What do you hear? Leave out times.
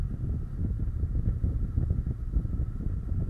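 Wind buffeting the microphone of a bike-mounted camera, over the Kawasaki Versys 650's parallel-twin engine, as the motorcycle rides along a road.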